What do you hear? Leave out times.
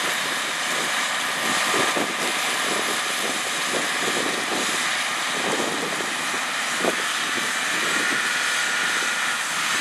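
John Deere 9520RX track tractor running under load while pulling a grain cart.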